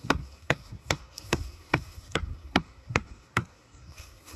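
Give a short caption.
A hand blade chopping into the wooden stem of a sapling at its base.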